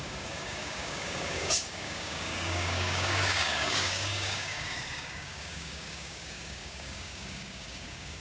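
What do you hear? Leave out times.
Trucks running past on a wet road.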